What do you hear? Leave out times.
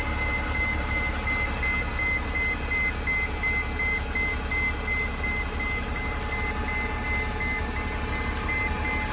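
A city transit bus backing up slowly: its reverse alarm sounds a steady, evenly repeating high-pitched beep over the low, steady running of the bus engine.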